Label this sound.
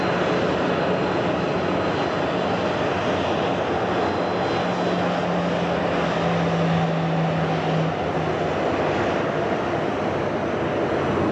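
jet engine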